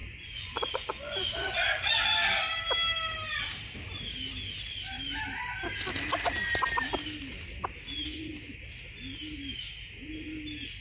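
Bantam junglefowl roosters crowing, once about one and a half seconds in and again near the end, with a run of low, evenly spaced clucks in between. A few sharp clicks come about six and a half seconds in and are the loudest sounds.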